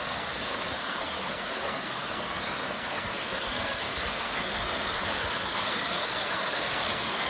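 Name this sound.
waterfall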